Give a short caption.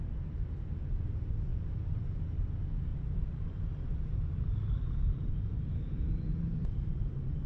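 Landing craft's diesel engines running steadily at the waterline, a low even drone.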